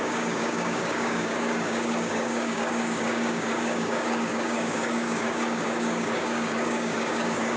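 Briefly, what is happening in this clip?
Putty spray machine running steadily: a constant motor-pump hum under the hiss of wall putty spraying from the gun onto the wall.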